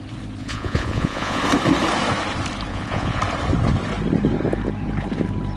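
Water splashing and sloshing as a man plunges into a pond: the noise swells from about a second in to a loud splash at about two seconds, then keeps churning as he moves through the water.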